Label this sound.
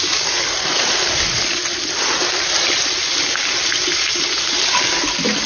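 water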